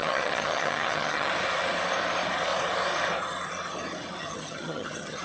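Borewell drilling rig running: a loud, steady rush of noise over a constant low hum, easing off suddenly a little over three seconds in.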